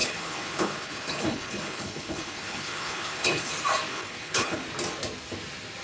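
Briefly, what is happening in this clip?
Pumpkin pieces frying in a steel wok with onion and spices, sizzling steadily while a metal spatula stirs them.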